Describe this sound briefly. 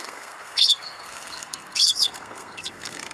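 Eurasian tree sparrows chirping: short, sharp chirps in quick clusters.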